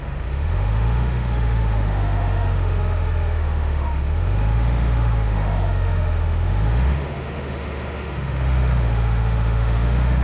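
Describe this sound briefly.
Farm tractor engine working under load as it tows a pickup stuck in shallow water.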